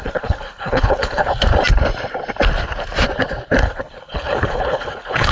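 A run of irregular heavy thumps and knocks aboard a small fishing boat at sea, over a steady rush of wind and water. The loudest knock comes near the end.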